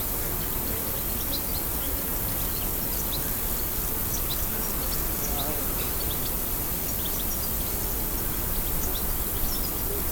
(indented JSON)
{
  "title": "Le Cluzel Bas, Saint-Bonnet-le-Chastel, France - LE CLUZEL AU MATIN NATURE BIRDS",
  "date": "2021-08-15 08:37:00",
  "description": "A quiet morning in le Cluzel, Auvergne, in august. MIX pre 6 ii HMBO 603 stereo cardioid",
  "latitude": "45.45",
  "longitude": "3.65",
  "altitude": "934",
  "timezone": "Europe/Paris"
}